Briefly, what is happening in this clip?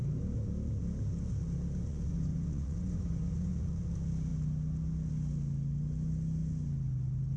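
ATV engine running steadily at moderate revs while riding through mud.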